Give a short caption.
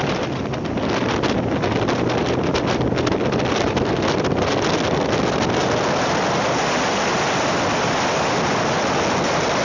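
Wind rushing over the microphone of a camera mounted on a moving motorcycle, a steady dense rush, with the motorcycle's engine running steadily underneath.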